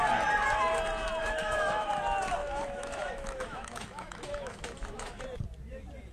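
Several people shouting at once during a football match, loudest at the start and dying away over about three seconds, with scattered sharp clicks.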